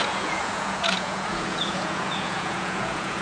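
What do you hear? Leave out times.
Camera being handled while zooming.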